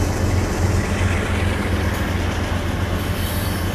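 Union Pacific diesel locomotive running past at close range with a steady low drone, followed by the covered hopper cars of a freight train rolling over the crossing with wheel clatter.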